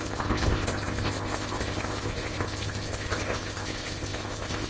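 Cream sauce with fish fillets simmering uncovered in a frying pan: a steady, fine bubbling and popping as the sauce boils.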